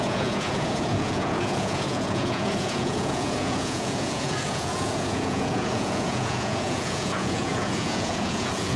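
Big Thunder Mountain Railroad's mine-train roller coaster running along its track, a loud, steady noise of wheels on rail. A deep rumble comes in near the end.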